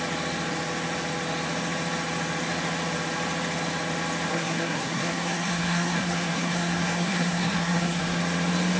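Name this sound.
car engine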